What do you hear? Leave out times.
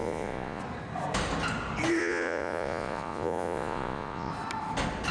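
Leg extension machine clanking with a few sharp metallic knocks as the weight stack is worked under the coach's manual push against the leg pad, with a man grunting and straining between the knocks.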